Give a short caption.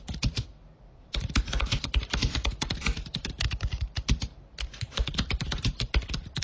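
Computer keyboard typing.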